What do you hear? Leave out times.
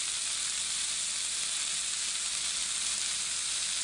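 Oil-coated, spiced chicken strips sizzling steadily as they sear in a frying pan over medium-high heat.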